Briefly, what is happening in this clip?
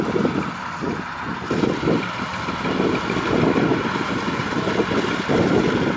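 Kubota DC-105X rice combine harvester running as it cuts standing rice: a steady drone of engine and threshing machinery that swells and eases a little.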